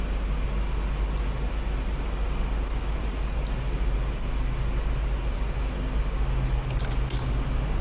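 Computer keyboard keys and mouse buttons clicking at irregular intervals, about a dozen sharp clicks with the loudest about seven seconds in, over a low steady hum.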